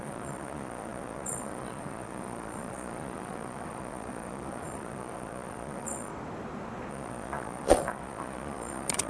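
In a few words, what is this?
ambience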